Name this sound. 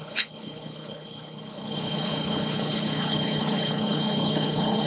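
air compressor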